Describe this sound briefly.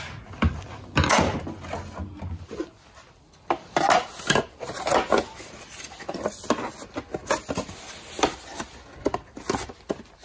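Sharp clicks and knocks of plastic Ford F-150 mirror caps being handled and pried off their clips.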